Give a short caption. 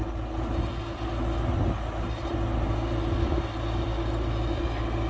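Heavy construction machinery's diesel engine running steadily with a low rumble and a humming tone.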